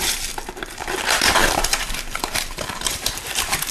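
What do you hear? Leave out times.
Clear plastic shrink-wrap crinkling in irregular bursts as it is crumpled by hand.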